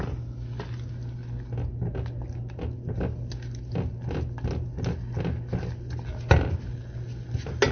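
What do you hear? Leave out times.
Wooden spatula stirring a thick flour paste in a stainless steel saucepan, with irregular knocks and scrapes against the pan and squelching of the paste.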